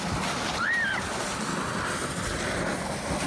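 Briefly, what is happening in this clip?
Plastic sled sliding down a snow-covered paved driveway: a steady scraping hiss of the sled over thin snow.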